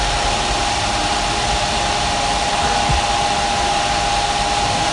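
Steady hissing noise with a constant thin hum-like tone running underneath, and no distinct events.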